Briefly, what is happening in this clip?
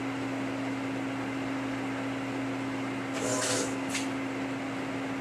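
Radial arm drill's motor running with a steady hum while the drill head is positioned over the work.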